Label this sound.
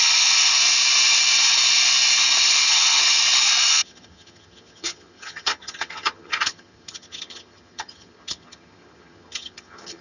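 metal parts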